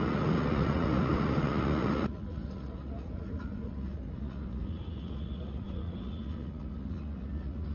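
Fire under brinjals roasting on a wire grill, a loud steady rushing noise that cuts off abruptly about two seconds in. After that there is a much quieter background with a low steady hum.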